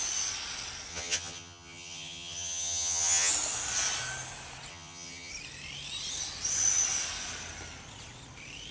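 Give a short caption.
Radio-controlled rally cars racing on asphalt.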